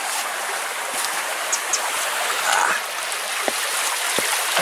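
Shallow creek running over gravel: a steady rush of water, with a few soft knocks in the second half.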